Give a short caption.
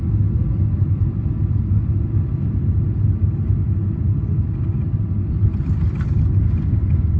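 Boeing 777-300ER's GE90 engines and airflow rumbling steadily in the cabin on final approach.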